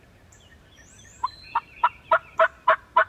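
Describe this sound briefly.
A turkey yelping.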